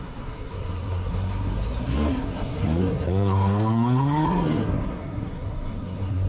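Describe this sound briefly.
Pickup truck engines accelerating through the gears, the pitch rising again and again and dropping back at each shift.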